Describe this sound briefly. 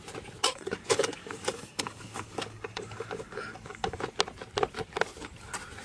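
Plastic A-pillar trim of a Jeep Wrangler JK clicking and creaking as it is pulled and wiggled by hand against its retaining clips.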